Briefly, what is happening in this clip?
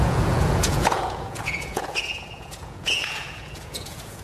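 Steady crowd murmur.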